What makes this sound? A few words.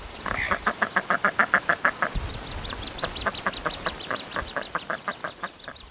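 duckling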